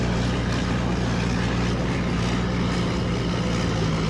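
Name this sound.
tractor engine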